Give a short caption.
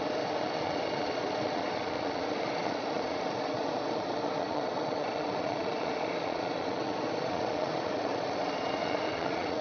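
Record Power DS300 12-inch disc sander and the shop vacuum extracting from it, both running with a steady whir and hum.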